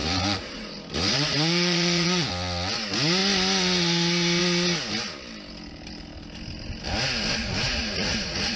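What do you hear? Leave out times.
Chainsaw cutting into a tree trunk.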